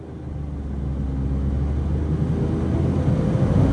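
2009 Smart Fortwo Passion's small 70-horsepower three-cylinder engine pulling under hard acceleration up a hill, heard from inside the cabin over road rumble. The engine note rises in pitch and grows steadily louder.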